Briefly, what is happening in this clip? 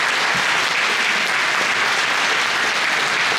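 Audience applauding steadily.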